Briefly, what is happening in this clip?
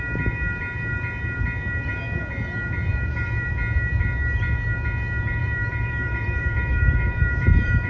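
Level crossing warning bells ringing steadily as a tram approaches.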